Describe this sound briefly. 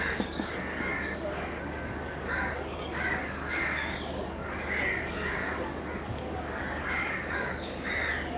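A flock of birds calling, with short calls following one another without a break, over a steady low hum.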